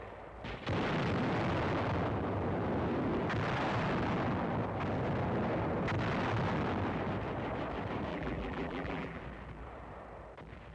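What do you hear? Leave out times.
Mortar fire and shell bursts.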